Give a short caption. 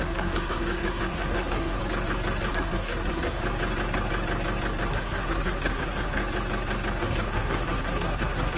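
A vehicle engine idling steadily, with an even hum that does not change.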